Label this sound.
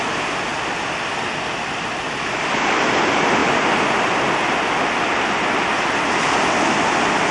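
surf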